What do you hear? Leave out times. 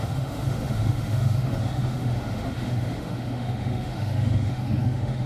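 Motorboat running at speed through rough water.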